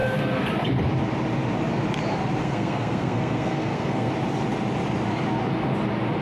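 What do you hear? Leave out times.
MTR Kwun Tong Line M-Train heard on board, running with a steady rumble and steady electric whining tones.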